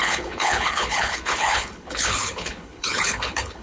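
Metal ladle stirring a thick curry in a metal pot, scraping and clinking against the pot in about five separate strokes as jaggery is stirred in.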